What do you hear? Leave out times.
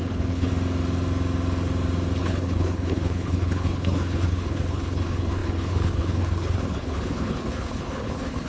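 Steady low hum of an engine running, with a few even tones in it.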